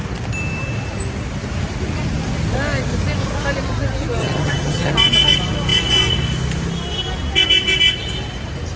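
Busy city street: a steady rumble of traffic and passers-by talking, with a vehicle horn sounding in short toots about five seconds in and again a couple of seconds later.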